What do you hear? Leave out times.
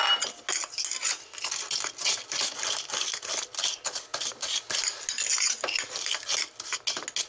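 A spoon stirring and scraping a dry spice mix of brown sugar, cinnamon and grated orange peel in a bowl, with rapid, repeated clinks and scrapes against the bowl. The brown sugar has gone hard, and the spoon is working through its clumps.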